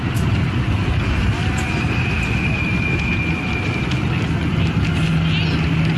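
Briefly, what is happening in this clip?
Ambient background track of a busy desert town: a steady rumble and hiss with indistinct voices mixed in.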